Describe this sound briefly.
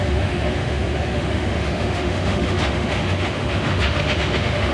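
Small kitchen knife slicing a lemon on a paper towel over a countertop.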